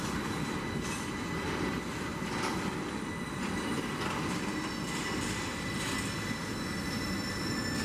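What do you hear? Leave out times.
Union Pacific double-stack container freight train rolling slowly past at close range. A steady heavy rumble of wheels on rail runs under thin, steady, high-pitched wheel squeal, with scattered clanks and clicks from the cars.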